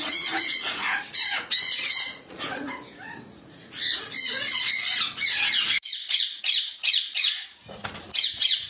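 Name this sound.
parrot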